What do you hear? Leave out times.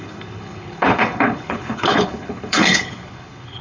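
Metal cookware clattering on a gas stove: a pot handled and set down on the burner grates, with a string of knocks and clanks.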